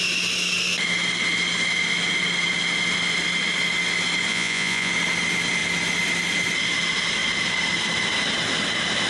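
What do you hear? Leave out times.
F-16 Fighting Falcon's jet engine running on the ground with a loud, high-pitched turbine whine.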